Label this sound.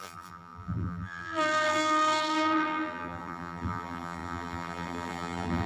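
train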